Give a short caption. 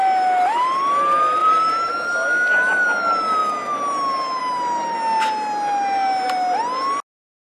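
A wailing siren.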